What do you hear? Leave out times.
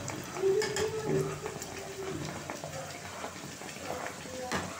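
Kachoris deep-frying in hot oil in a kadhai: a faint, steady sizzle, with a few sharp clicks spread through it.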